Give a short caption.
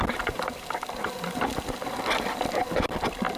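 Underwater sound picked up by a camera in a waterproof housing: irregular clicks and crackles, bunched in clusters.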